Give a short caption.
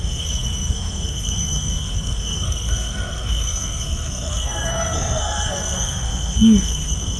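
Steady high-pitched insect chorus, several constant shrill tones held without a break, over a low rumble.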